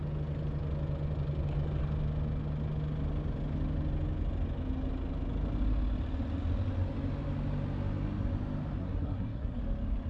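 A bus engine running just ahead, its note rising as the bus pulls away a few seconds in, over a low rumble of wind and road on the microphone.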